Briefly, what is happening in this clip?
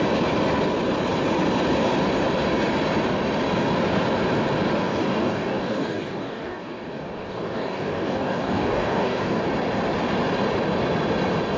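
A freight train of covered hopper cars rolls past over a grade crossing with a steady, loud rolling noise of steel wheels on the rails.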